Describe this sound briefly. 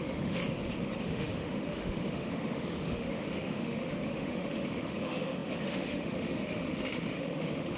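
Steady rush of fast-flowing, turbulent river water below a gated barrage.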